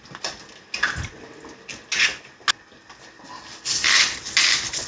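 A few knocks and soft wet plops as eggs go into a wok. Then, from about four seconds in, a salt grinder is twisted over the pan in a quick run of gritty crunching strokes.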